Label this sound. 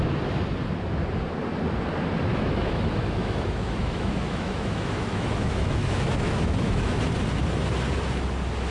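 ocean surf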